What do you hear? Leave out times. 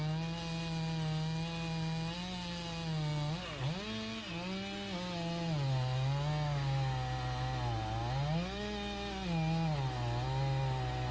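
Stihl 500i fuel-injected two-stroke chainsaw with a 36-inch bar, cutting a large dead oak log at full throttle. Its pitch sags and wavers under the load and climbs back again and again, over a steady low hum.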